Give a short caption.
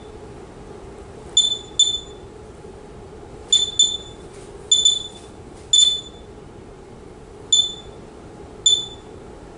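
Homemade Geiger counter's piezo buzzer giving short, high-pitched beeps at random intervals, often two close together, about fourteen in all. Each beep marks an ionizing particle detected by the Geiger–Müller tube as it counts the radioactivity of a kitchen-dust sample.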